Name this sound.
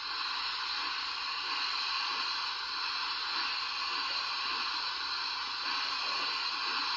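steam hiss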